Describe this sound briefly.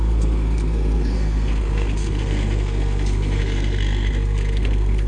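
Steady low rumble of a car's engine and tyres heard from inside the cabin while driving a winding paved road, with a few faint clicks.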